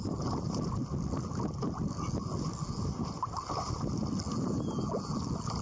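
Wind buffeting the microphone, a steady low rumble, with sea water lapping against a kayak hull.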